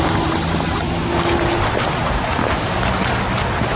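Footsteps on stone pavers, a few irregular taps and scuffs, over a steady low background rumble.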